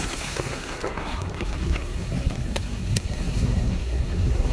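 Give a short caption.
Mountain bike rolling fast downhill on a dirt road: a steady rush of tyre and wind noise.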